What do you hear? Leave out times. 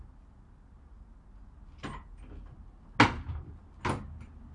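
Sharp knocks and clacks from a wooden gate being handled against its post, about nine in all, in two groups.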